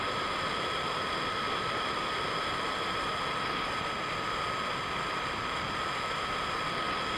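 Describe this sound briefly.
Gas torch flame burning steadily with a loud, even hiss, a faint whistling tone held within it.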